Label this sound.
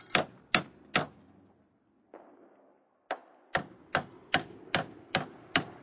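clicking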